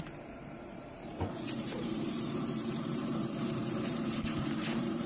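A sharp click just after the start, then a knock as the barrel grill's lid is lifted about one and a half seconds in, after which steaks sizzle steadily on the hot grate.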